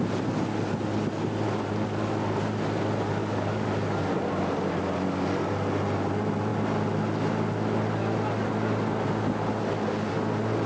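Small boat's motor running steadily, with wind buffeting the microphone.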